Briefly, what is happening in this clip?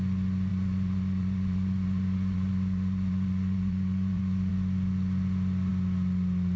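Microlight trike's engine and pusher propeller droning steadily in cruising flight.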